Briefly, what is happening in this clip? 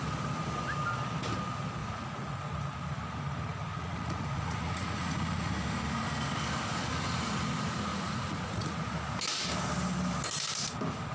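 Metal hand tools clinking and tapping against an air impact wrench's housing and fittings as it is screwed back together, a few sharp clicks over a steady background hum.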